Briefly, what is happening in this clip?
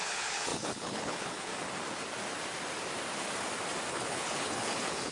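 Sidewinder circular saw making a shallow test cut across a board.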